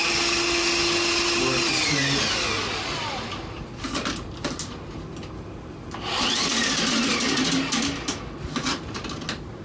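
Milwaukee M18 Fuel brushless drain snake's motor triggered twice. Each time the drum spins up with a quickly rising whine, holds a steady pitch for a second or two, then winds down with a falling pitch. Scattered ticks and clicks come between the runs, and a sharp knock near the end.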